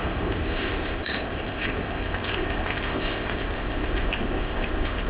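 A metal fork clinks once against a bowl about half a second in, with a few fainter light ticks of cutlery over a steady low hum.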